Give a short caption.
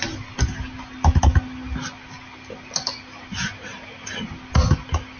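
Computer keyboard keystrokes and clicks, irregular and scattered, some sharper and louder than others, over a faint steady hum.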